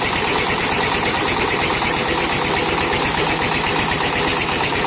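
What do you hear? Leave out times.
Small diesel engine driving a paddy threshing machine, running steadily under load with a fast, even knock while the threshing drum strips rice fed into it.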